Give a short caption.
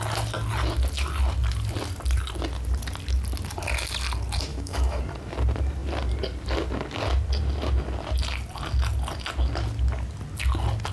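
Close-miked eating: steady wet chewing of a mouthful of rice, chicken and water spinach.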